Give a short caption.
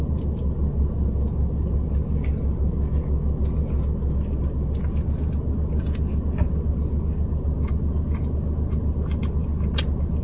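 Close-miked chewing of pita bread dipped in hummus: soft wet mouth clicks and smacks over a steady low hum.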